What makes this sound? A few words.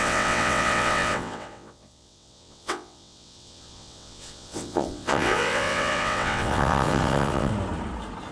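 starter motor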